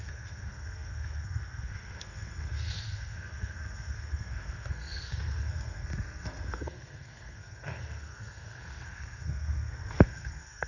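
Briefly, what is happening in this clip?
Steady, high-pitched drone of insects over a low rumble.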